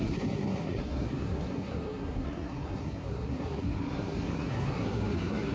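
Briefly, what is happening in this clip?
Sea waves washing onto the shore, rising and falling in slow swells, with wind buffeting the microphone.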